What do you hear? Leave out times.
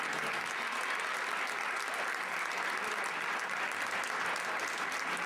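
Theatre audience applauding steadily as the stage goes dark.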